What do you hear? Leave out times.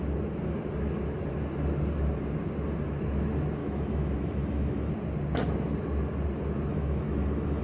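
Steady low rumble and hum of an indoor shooting range's ventilation.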